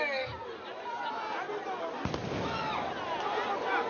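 A woman's voice amplified through a microphone, wailing in lament with long falling pitch glides, over a murmur of crowd voices. A single sharp crack about two seconds in.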